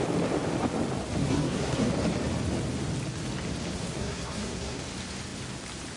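Thunderstorm: heavy rain falling steadily under a continuous low rumble of thunder, slowly fading.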